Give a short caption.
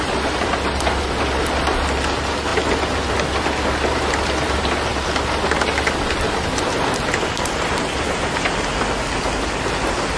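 Steady rain falling, a dense even patter with scattered individual drop ticks.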